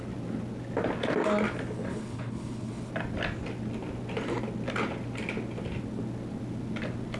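Die-cast metal toy cars clinking and clattering against each other as a hand rummages through a plastic bucket full of them, with a louder clatter about a second in.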